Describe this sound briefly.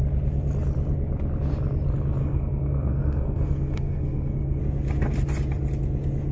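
Brown tabby cat purring steadily, close up.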